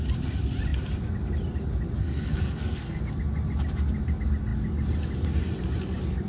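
Outdoor river ambience: a steady low rumble of wind and moving water on the microphone, under a continuous high-pitched insect buzz. A quick run of light ticks comes about one and a half seconds in.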